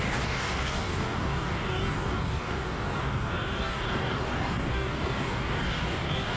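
Road traffic heard from a moving bicycle: a steady loud rumble of wind on the microphone mixed with motor scooters and cars. It cuts off abruptly near the end.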